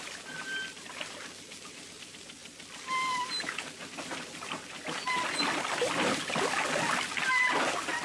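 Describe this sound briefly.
Wooden treadle chain pump lifting water along its trough: water splashing and pouring in repeated surges, with short high squeaks from the mechanism.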